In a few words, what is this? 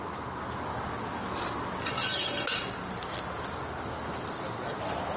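truck engine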